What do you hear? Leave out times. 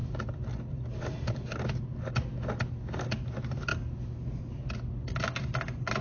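Metal parts and hand tools clicking and clinking in irregular bursts as a fryer's electrical contactor box is worked on, over a steady low hum.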